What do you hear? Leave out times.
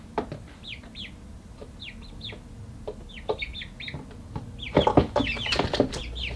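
A brood of young chickens peeping and chirping over and over in short high calls, with scattered knocks and scuffles among them.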